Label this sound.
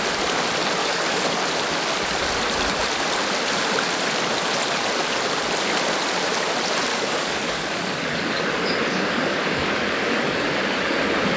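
river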